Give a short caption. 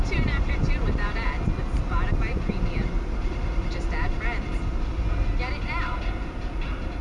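Steady low rumble of a car's tyres and engine heard inside the cabin while driving, with intermittent indistinct voice-like sounds over it.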